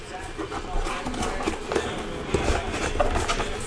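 Several soft, irregular clicks and taps from a computer mouse and keyboard on a desk, the loudest near the end, over faint background talk.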